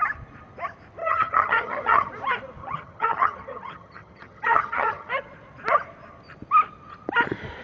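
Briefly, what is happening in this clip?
Herding dog barking at calves to drive them.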